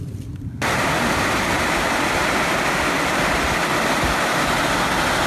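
Steady rush of river water spilling over low rock ledges in several small cascades. It comes in abruptly about half a second in, after a quieter start.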